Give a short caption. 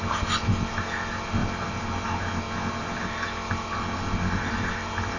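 Steady low electrical mains hum with faint room noise and a few small ticks.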